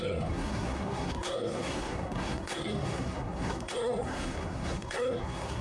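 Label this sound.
sledgehammer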